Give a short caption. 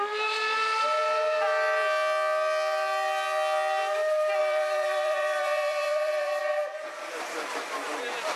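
Several steam locomotive whistles sounding together in long, overlapping blasts.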